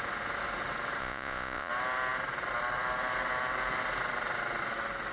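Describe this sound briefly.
Tuned two-stroke scooter engine, fitted with a Stage6 MK2 cylinder kit, a Yasuni R exhaust and a 19 mm Motoforce carburettor, revving up and falling back again and again as it accelerates and shifts through its rev range.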